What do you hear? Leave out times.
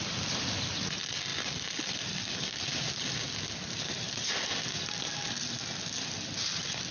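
Open wood fire burning under birds roasting on sticks.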